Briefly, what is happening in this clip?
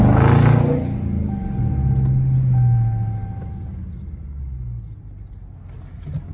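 Straight-piped Dodge Charger R/T's 5.7-litre HEMI V8 heard from inside the cabin while driving. A quick blip of revs.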